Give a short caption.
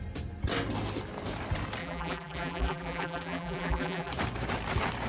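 A plastic bag of garden soil is cut open with scissors.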